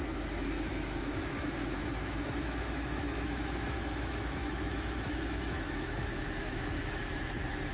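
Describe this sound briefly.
Diesel engine of a JCB VM115 single-drum vibratory road roller running as the machine drives over a dirt road bed, a steady loud drone that grows slightly fainter as it moves off.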